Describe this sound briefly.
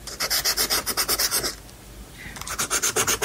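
Coloured pencil shading on sketchbook paper.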